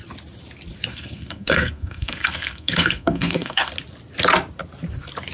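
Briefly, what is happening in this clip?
Jelly slime being squeezed and pressed by hand, giving short crackling, crunching squishes.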